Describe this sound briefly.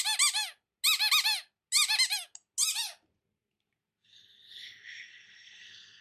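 Blue rubber squeaky toy shaped like a bar of soap, squeezed over and over.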